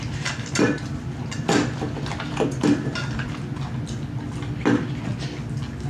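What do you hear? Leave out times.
A large dog wolfing food from a stainless steel bowl.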